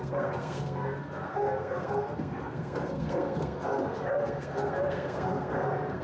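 Several dogs barking and yelping in a shelter kennel, short calls overlapping in a continuous din.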